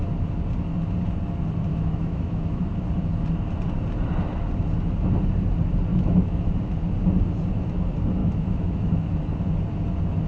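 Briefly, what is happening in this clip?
Kintetsu 23000-series Ise-Shima Liner limited express running, heard from inside the passenger cabin: a steady rumble of wheels and running gear with a faint steady hum.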